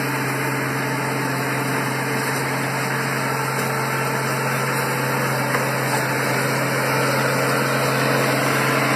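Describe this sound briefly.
Diesel engine of an asphalt paver running steadily under load as it lays asphalt, growing somewhat louder as the machine passes close by.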